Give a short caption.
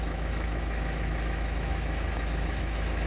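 Car engine idling with a steady low hum.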